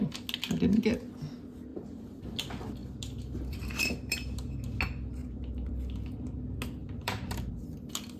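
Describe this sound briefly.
Scattered light clicks and taps of measuring spoons and spice jars being handled over a ceramic bowl, over a faint steady hum.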